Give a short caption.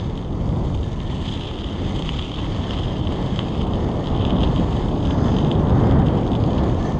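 Wind buffeting a GoPro's microphone on a moving bicycle.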